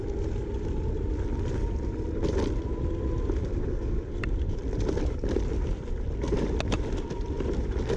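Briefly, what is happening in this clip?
Langfeite L8S electric scooter's hub motors whining steadily while riding off-road. Wind rushes on the microphone throughout, and scattered clicks and knocks are heard.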